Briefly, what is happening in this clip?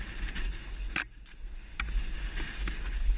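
Wind buffeting a helmet camera's microphone as a downhill mountain bike rattles over a rough dirt trail.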